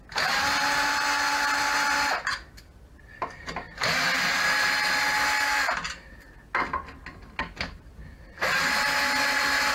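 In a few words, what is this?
cordless drill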